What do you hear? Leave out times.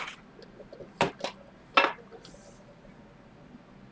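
Clear acrylic card case being handled and opened.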